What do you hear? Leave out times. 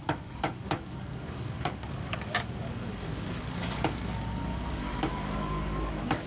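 Metal serving scoop knocking against a large metal platter of beef pulao as rice is scooped out and piled onto a plate.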